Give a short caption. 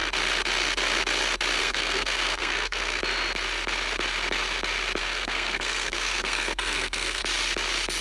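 Spirit box radio sweeping the AM band in reverse: a steady hiss of static broken by frequent clicks as it jumps from station to station.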